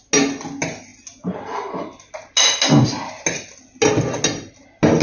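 A metal fork scraping and tapping against a nonstick frying pan, about a dozen short clicks and scrapes, a few with a brief metallic ring, loudest a little past halfway. The fork is working the tortilla loose from the pan so it doesn't stick.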